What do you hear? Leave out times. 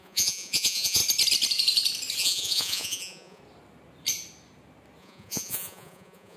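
Caged lovebirds calling: many short, sharp, high-pitched chirps and shrieks.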